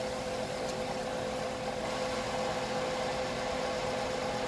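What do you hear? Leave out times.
Steady machine hum with a constant tone over an even hiss.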